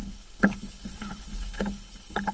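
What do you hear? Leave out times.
Water lapping against the hull of a small sailing dinghy, with frequent sharp knocks and clatter from the boat and its gear being handled.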